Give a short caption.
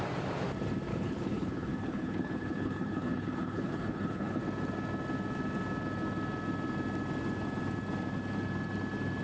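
Helicopter engine and rotor running steadily as the helicopter takes off and climbs away, heard from inside the cabin: a loud, even drone with steady whining tones on top.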